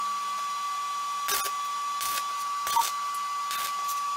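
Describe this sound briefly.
A steady high-pitched electrical whine over a faint low hum.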